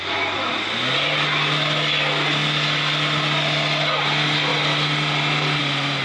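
Rear-wheel-drive Mercedes-Benz ambulance van's engine revved up about a second in and held at steady high revs, then dropping away at the end, over a hiss of the rear wheels spinning in snow as the van, stuck on a snowy slope, fails to get traction.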